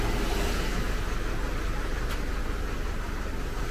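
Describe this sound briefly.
Road traffic along a city street.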